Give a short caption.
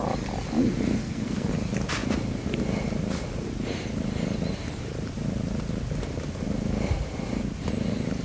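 Domestic cat purring steadily in a slow in-and-out pulse while kneading a plush bed.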